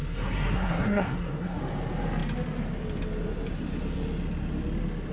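A cow mooing, one clear call about half a second in, over the steady low running of a farm vehicle's engine.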